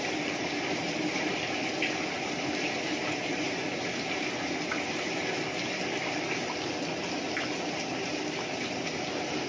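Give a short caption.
Thin stream of freshly distilled rice spirit running from a pot still's metal outlet pipe and splashing steadily into a plastic basin below.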